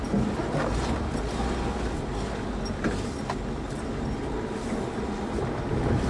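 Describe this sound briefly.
Off-road 4x4's engine running at low speed on a rough trail, its low rumble rising and falling with the throttle, with scattered sharp knocks and rattles as the vehicle bumps over the ground.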